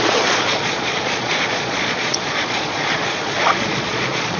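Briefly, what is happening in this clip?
Steady outdoor rushing noise.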